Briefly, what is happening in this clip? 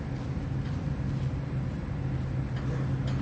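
Steady low drone of a vehicle's engine and running gear, heard from inside the cabin.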